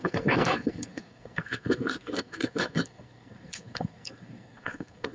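Irregular light clicks and ticks of a small size 00 Phillips screwdriver turning a tiny screw in a webcam's plastic housing, mixed with the small knocks of the plastic being handled.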